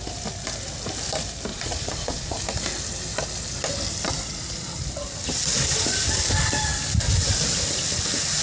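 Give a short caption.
Potato pieces frying in hot oil in a pan, sizzling, while a metal spatula stirs them with scattered clicks and taps against the pan.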